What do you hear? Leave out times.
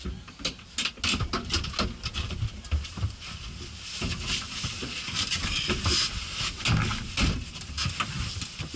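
People climbing into the back seats of an open-sided, soft-topped vehicle: irregular knocks, clicks and rustling.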